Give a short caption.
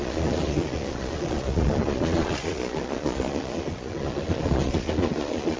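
Freight train rolling past close by.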